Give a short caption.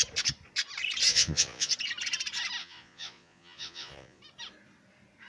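Caged budgerigars chirping and chattering in short, repeated high calls.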